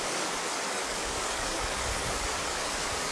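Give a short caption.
Mountain stream rushing steadily, a constant even water noise with no let-up.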